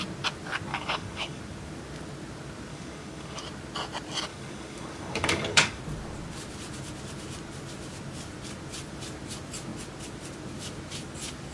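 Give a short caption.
Small metal scissor tips scraping and prying pressed eyeshadow out of a plastic palette's pans: irregular sharp clicks and scratches as the powder cake cracks and crumbles.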